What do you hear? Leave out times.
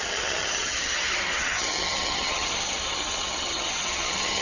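Dyson V6 Animal cordless stick vacuum running on carpet with its motorized floor head: a steady rush of air under a high whine.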